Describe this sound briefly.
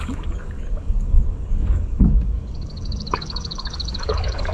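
A canoe being paddled on calm water: soft paddle strokes and drips, with a few knocks of wood on the hull. Birds call over it.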